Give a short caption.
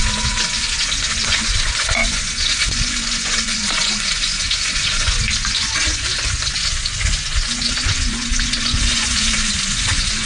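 A metal ladle scooping fish soup out of an aluminium pot into a steel bowl. It knocks against the metal a few times.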